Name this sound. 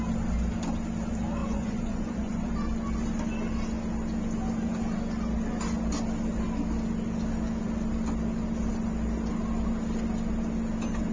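hum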